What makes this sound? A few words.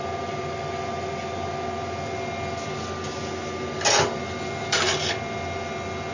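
hum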